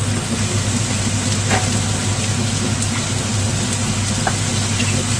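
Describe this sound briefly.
Chopped vegetables frying in pans, stirred and scraped with wooden spatulas, with several sharp clinks of utensils against the pans and pot, over a steady low hum.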